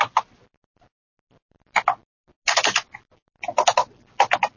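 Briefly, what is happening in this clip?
Computer keyboard typing: several short bursts of rapid keystrokes with brief pauses between them.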